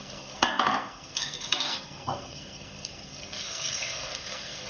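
Beaten egg frying in a non-stick wok with a faint steady sizzle. In the first two seconds come a few short scraping clatters of the pan and utensil as the egg is swirled round the wok.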